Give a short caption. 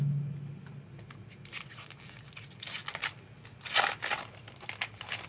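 Foil wrapper of a Magic: The Gathering booster pack crinkling and tearing open in gloved hands, in short bursts.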